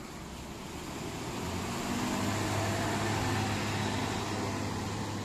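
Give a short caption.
Intercity diesel coach driving close past.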